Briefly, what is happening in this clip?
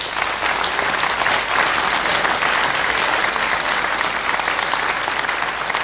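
Audience applause: a couple of single claps.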